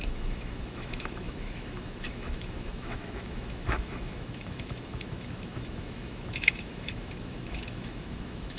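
Scattered small metallic clicks and clacks of via ferrata carabiners knocking and sliding on the steel safety cable. The sharpest comes about six and a half seconds in, with a quick cluster a couple of seconds later, over a faint low rumble.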